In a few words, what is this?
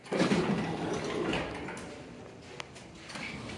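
sliding door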